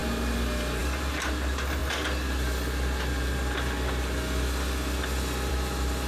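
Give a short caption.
Komatsu PC130 hydraulic excavator's diesel engine running steadily under working load.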